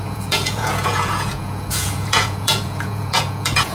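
Metal spoon stirring lemon peel in sugar syrup in a metal saucepan, clinking and scraping against the pan in several sharp knocks. A steady low hum runs underneath.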